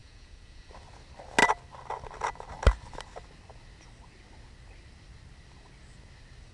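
Handling noise on a night-vision recorder: a sharp click about a second in, a run of smaller clicks and knocks, then a heavier knock about a second later, over a steady faint hiss.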